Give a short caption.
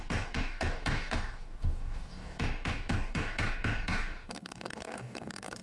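Quick series of hammer blows on the drill press's electric motor, knocking at its rear end housing to free it from the shaft.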